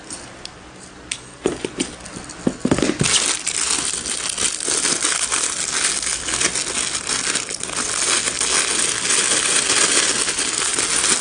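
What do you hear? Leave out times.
Clear plastic packaging crinkling and rustling as it is handled and opened.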